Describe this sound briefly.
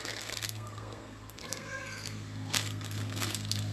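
Plastic bag worn over a hand crinkling and rustling as it squeezes and mixes cooked rice with fish in an aluminium bowl, while cats meow over and over for the food.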